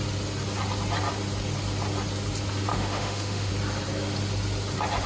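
A few soft crunching cuts of a small knife through a raw carrot on a plastic cutting board, spaced a second or two apart, the last near the end the loudest, over a steady low hum.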